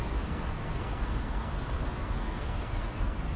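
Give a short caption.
Busy city street traffic.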